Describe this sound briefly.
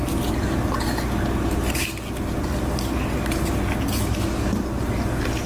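Siberian husky eating a piece of green apple: wet squishy bites with scattered sharp, crisp crunches, over a steady low hum.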